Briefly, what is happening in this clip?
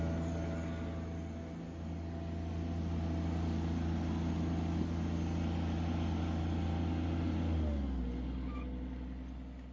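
Compact farm tractor's engine running steadily under way, heard from the driver's seat.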